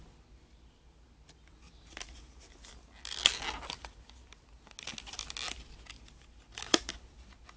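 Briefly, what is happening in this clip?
A clear hard plastic watch case and plastic wrapping being handled: crinkling and scraping with sharp plastic clicks.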